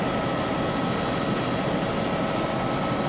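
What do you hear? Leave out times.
Helicopter in steady cruising flight, heard from inside the cabin: an even engine and rotor noise with several steady whining tones over it, unchanging throughout.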